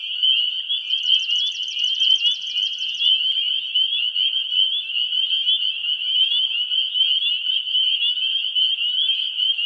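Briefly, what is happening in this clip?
Dense chorus of frogs calling, high, rapid peeping notes massed into a steady din.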